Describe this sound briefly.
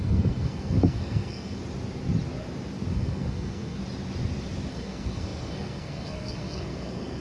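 Steady low background rumble.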